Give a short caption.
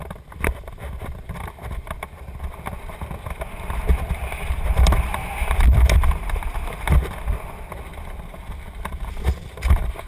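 Bicycle descending a rough dirt trail: wind rumbling on the camera microphone and frequent knocks and rattles as the bike jolts over bumps.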